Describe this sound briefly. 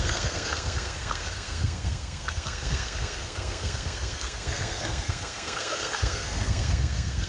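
Wind buffeting the microphone in gusts, over small sea waves washing and splashing against a rocky shore.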